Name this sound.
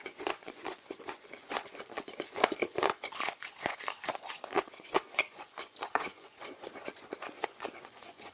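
chewing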